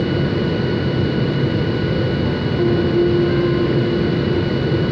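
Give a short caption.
Boeing 737-800's CFM56-7B engines and airflow heard from inside the passenger cabin on approach: a steady roar with a thin, steady whine on top.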